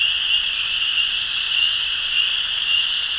Lunsford Corner, Lake Maumelle, Arkansas, USA - Middle of night frog & insect drone in Ouachita forest
Excerpt (1 am, March 19, 2020) from a 14 hour long recording made in this location using MikroUsi (Lom) mic pair attached to a tree (head-spaced) about 40 cm above ground, into a Sony A10 recorder (128 Gb micro-SD card) powered by an Anker power bank (USB connector). This is about a 10 minute period during a light rain, with cricket frogs, spring peepers (frogs), other frogs, crickets and other insects calling constantly. The entire forest is reverberating with these sounds in all directions, creating a blend of hundreds (or thousands) of sounds that drone on all evening and all night. When I was there setting up the recorder, the frogs where so (painfully) loud that I wore headphones as ear protection.